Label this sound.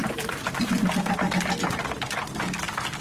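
pigeons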